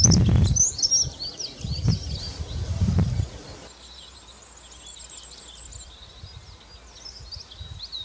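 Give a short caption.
Small songbirds singing quick, high warbling phrases.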